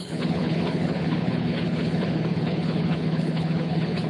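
An engine running steadily: a low, even hum with a faint regular ticking about three times a second.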